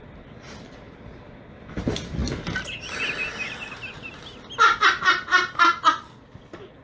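Husky vocalizing: a low rumble about one and a half seconds in, then a high wavering whine, then a quick run of about six short calls around four and a half seconds in.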